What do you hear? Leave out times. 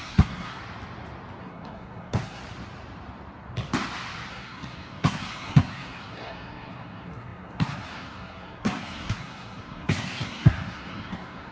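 Volleyballs being hit in a defensive digging drill: sharp slaps of the coach's hand striking the ball and the player's forearm passes, with balls bouncing on the court.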